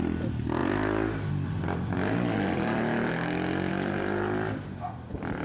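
Motorcycle exhaust through an aftermarket Apido pipe welded straight on without its elbow, the bike accelerating away: a short break about a second in as it shifts, then the engine note climbing steadily, falling away near the end as it rides off.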